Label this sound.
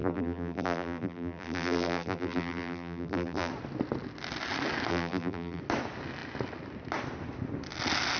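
fireworks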